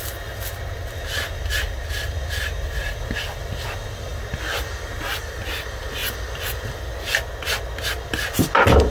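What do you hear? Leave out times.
Soft brushing strokes on felt: a hat brush worked repeatedly over the nap of a felt cloche in quick, light strokes.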